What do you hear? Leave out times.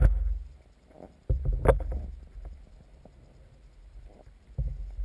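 Underwater noise during a dive: uneven low rumbling of water movement.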